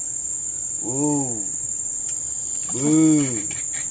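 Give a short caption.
A steady high-pitched insect trill, like crickets, runs throughout.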